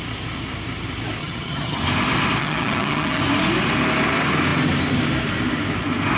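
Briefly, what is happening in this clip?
Mercedes-Benz OF 1318 bus diesel engine running on the move.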